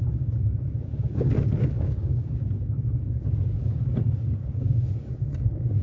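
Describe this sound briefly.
Car driving on a dirt road, heard from inside the cabin: a steady low rumble of tyres and engine, with scattered small knocks and clicks from the rough surface.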